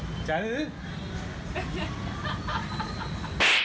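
A brief, sharp whoosh near the end, the loudest sound here, over a low steady background noise, with a short spoken word near the start.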